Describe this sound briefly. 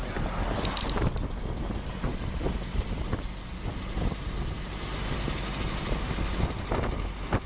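A 1924 Bullnose Morris Cowley driving in top gear, heard from its open cab.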